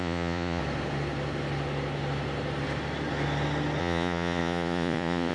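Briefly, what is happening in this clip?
Diesel engine of a Peterbilt 362 cabover truck, a Caterpillar 3406B, running under way. Its note shifts in pitch a few times.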